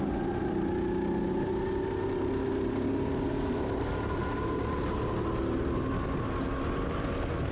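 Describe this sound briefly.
Birel N35 rental go-kart's engine at speed, heard onboard.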